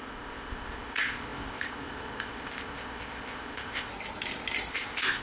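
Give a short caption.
Plastic toy knife clicking against a toy watermelon and plastic cutting board.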